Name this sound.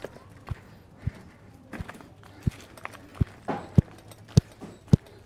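footsteps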